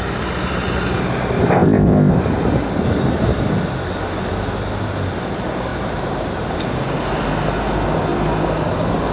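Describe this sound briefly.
City traffic heard from a moving bicycle on a wet road: a steady rush of passing cars and buses with engine hum, and wind on the microphone.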